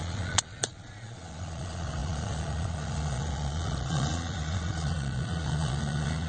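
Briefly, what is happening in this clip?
Aerial firework shells bursting in sharp bangs.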